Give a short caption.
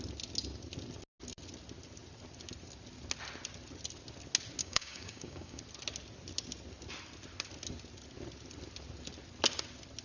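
Wood fire burning in a glass-fronted fireplace insert, crackling with irregular sharp pops and snaps.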